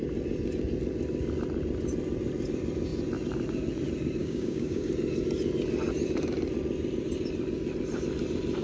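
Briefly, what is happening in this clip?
Engine sound of a Tamiya 1/14 Mercedes RC dump truck, running steadily as the loaded truck drives.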